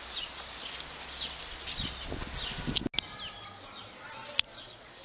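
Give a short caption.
Small birds chirping.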